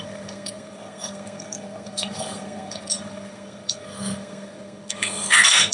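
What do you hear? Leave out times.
Close-up handling of food and a disposable plate.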